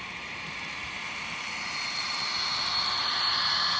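H0 scale model freight train behind a model DSB MZ diesel locomotive running past on its track, with a steady high whine and rolling noise that get louder near the end as the wagons come close.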